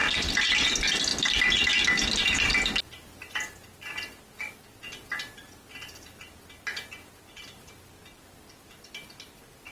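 Hot frying oil in a cast iron skillet sizzling and crackling, cutting off suddenly about two and a half seconds in. After that only faint, scattered small ticks.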